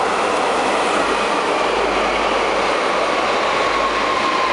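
Passenger train passing close by: a loud, steady rush of wheel and rail noise with a thin high whine that drops slightly in pitch. It cuts off suddenly near the end.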